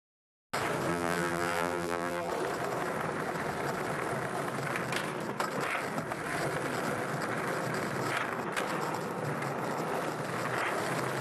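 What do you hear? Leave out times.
Skateboard rolling on concrete, the wheels giving a loud steady rumble broken by sharp clacks and knocks of the board popping and landing.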